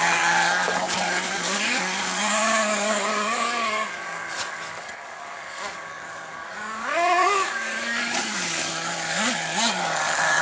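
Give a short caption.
HPI Firestorm nitro RC truck's small glow engine idling and revving up several times in quick bursts, its pitch rising and falling back each time.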